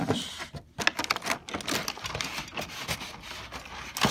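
Hands handling a cardboard toy box: a run of irregular clicks, taps and scrapes on the cardboard, louder near the end.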